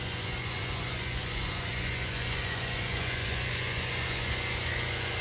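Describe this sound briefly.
Electric horse clippers running steadily, buzzing as they cut through a horse's winter coat.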